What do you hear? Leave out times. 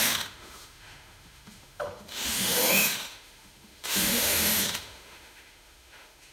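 DeWalt 20V XR cordless hammer drill boring a series of short holes into pine boards.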